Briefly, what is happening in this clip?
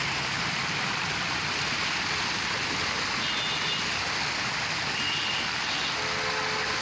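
Water-wall fountain: streams of water pouring from spouts on a stone wall and splashing into a shallow pool, a steady rushing splash.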